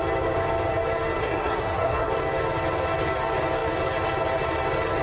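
Nathan K5LA five-chime air horn on a Norfolk Southern diesel freight locomotive, held in one long, steady chord over the low rumble of the approaching train.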